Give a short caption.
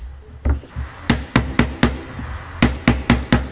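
Sharp knocks on hardwood as a piece of a wooden joint is tapped home: a run of four quick taps, a short pause.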